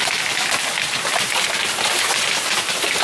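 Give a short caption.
Hailstorm: hailstones pelting down with rain, a dense, steady clatter of countless small ticks as they strike the wooden porch ramp and the ground.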